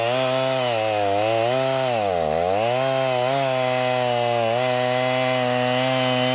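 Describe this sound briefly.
Stihl two-stroke chainsaw cutting through a white oak log.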